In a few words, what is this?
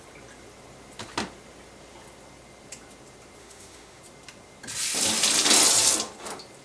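knife chopping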